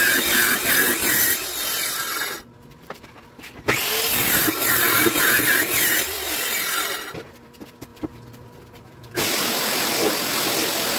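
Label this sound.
power saw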